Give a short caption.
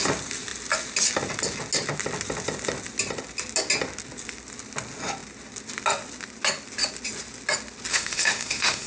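Fried rice sizzling in a large stainless steel pot over a lit gas burner, stirred continuously, with irregular scrapes and taps against the pot sides over a steady sizzle.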